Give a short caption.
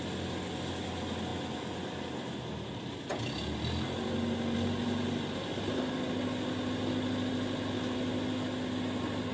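Heavy diesel engine of an ACE 12XW hydraulic crane running steadily while the crane works, its engine note shifting up and down several times.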